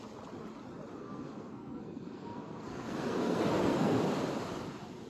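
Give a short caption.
Small sea waves breaking and washing up a sandy beach.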